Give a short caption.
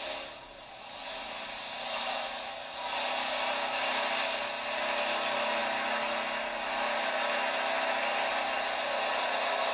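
Pulling tractor's engine run at full throttle while dragging a weight sled: a loud, rough noise that swells and dips.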